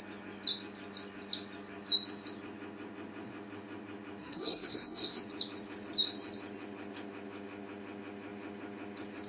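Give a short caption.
Caged white-eye (pleci) singing.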